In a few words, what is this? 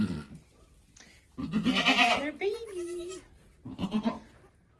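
goat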